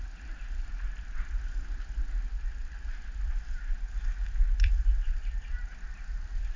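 Fishing reel being wound in steadily with a fish hooked on the line, over a low rumble of wind and handling on the microphone, with one sharp click about four and a half seconds in.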